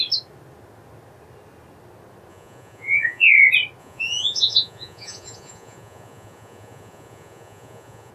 Lambert St, Skipton, UK - Hr Sort
Hr Sort, aka Mr Black, is a very common nick name for the local blackbird in Denmark.